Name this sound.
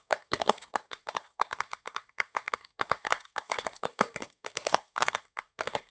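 fingernail tapping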